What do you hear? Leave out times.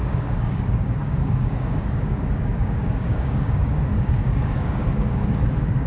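Steady low rumble of a moving vehicle heard from inside it.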